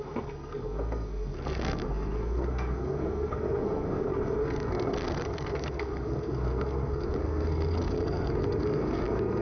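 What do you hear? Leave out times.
Engine and road noise from on board a moving vehicle: a steady running drone with scattered knocks and bumps.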